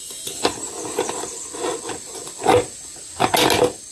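A new metal rear sprocket being fitted onto a Honda CB150RR's rear wheel hub: light scrapes and taps, a sharper knock about two and a half seconds in, then a quick run of clinks as it is pressed onto the hub.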